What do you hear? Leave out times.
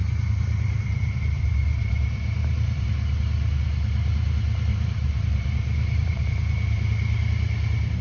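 Chevrolet Impala's engine idling with a steady, deep exhaust rumble through its newly fitted exhaust.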